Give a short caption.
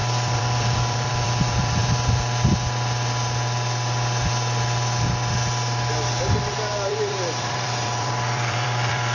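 Electric motor-driven pumps running with a steady hum, discharging liquid through steel pipes into a drum now that the flow has resumed after what seemed a blockage.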